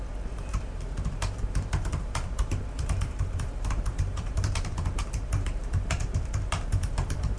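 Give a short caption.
Computer keyboard typing.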